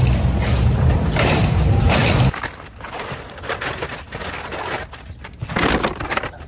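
A loaded shopping cart rolling over concrete pavement, its wheels giving a steady low rumble with rattles, which stops abruptly about two seconds in. Then quieter rustling and knocks of paper grocery bags being handled and set down, with a louder burst of handling noise about five and a half seconds in.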